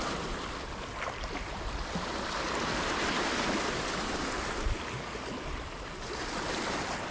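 Sea surf washing against shoreline rocks, one wave swelling and breaking around the middle, with a light wind buffeting the microphone.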